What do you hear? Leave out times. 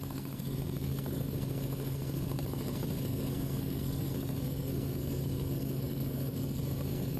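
Helicopter engine and rotor noise heard inside the cabin in flight, a loud, steady drone with a constant low hum.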